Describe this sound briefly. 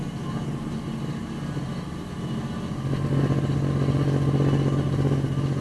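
Snowplow vehicle's engine running, heard from inside the cab as a steady low drone.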